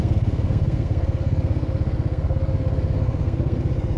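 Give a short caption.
Motorbike engine running steadily under a low wind and road rumble, heard from a moving bike.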